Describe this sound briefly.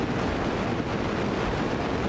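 Steady rush of wind over the onboard camera of a fixed-wing FPV plane in flight, mixed with the constant hum of its electric motor and propeller.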